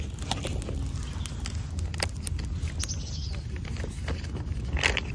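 Wood fire burning in a small compact grill-stove, crackling with scattered sharp pops over a steady low rumble. A bird calls briefly a little after the middle and again near the end.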